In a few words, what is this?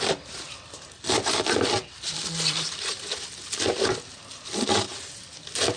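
knife chopping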